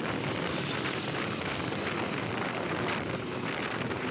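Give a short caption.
Wind rushing over the microphone of a camera on a moving motorcycle, with irregular gusts, over a steady bed of engine and road noise.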